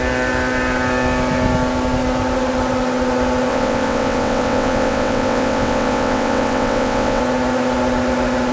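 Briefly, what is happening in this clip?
Nitro glow engine of a Raptor 30 RC helicopter with 50 conversion, running loud at a constant high pitch: the newly fitted governor holds the engine speed steady.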